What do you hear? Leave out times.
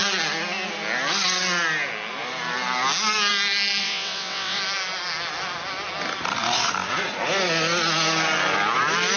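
Racing VéloSolex-type 50 cc roller-drive two-stroke mopeds passing one after another, each engine's buzzing whine rising and falling in pitch as it goes by.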